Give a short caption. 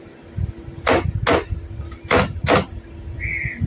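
Sharp clicks of a hand-operated key switching a Morse signalling lamp on and off as code characters are flashed. About a dozen clicks come at uneven spacing, several in close pairs, over a faint steady hum.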